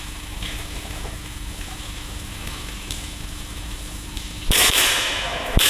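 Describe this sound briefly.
Airsoft gunfire.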